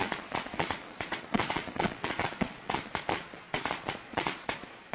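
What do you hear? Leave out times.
Gunfire in a firefight.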